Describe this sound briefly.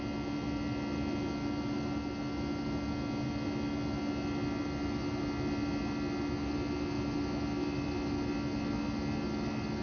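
Airbus A320-214's CFM56 turbofan engines running steadily during the climb after takeoff, heard inside the passenger cabin: a loud, unchanging drone with a strong low hum and several fainter higher tones over a rushing noise.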